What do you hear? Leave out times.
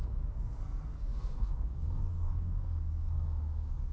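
Cabin sound of a 2012 Renault Sandero Stepway's 1.6-litre 16-valve engine driving along a city street, over a steady low road rumble.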